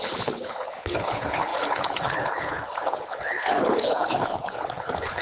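A thick lentil sambar bubbling at a simmer in an iron kadai, with soft popping and gurgling. Later a flat metal spatula stirs through it.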